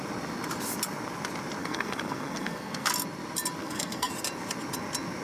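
Steady hiss of a lit camping gas burner. Over it, a sharp metal clink about three seconds in and several lighter taps after it, from the aluminium pot lid and a wooden spoon against the pot.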